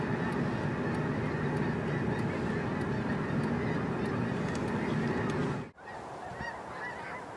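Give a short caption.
A large flock of snow geese calling, a dense, continuous chorus of honks with a low rumble underneath.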